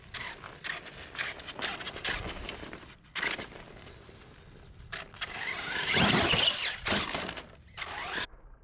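Traxxas E-Maxx electric RC monster truck with a VXL brushless motor on 4S LiPo being driven in short bursts, its tyres crunching over grit on broken asphalt. The loudest burst of driving comes about six seconds in, and the sound cuts off suddenly about eight and a half seconds in.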